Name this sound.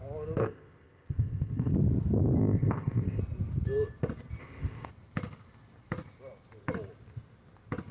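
basketball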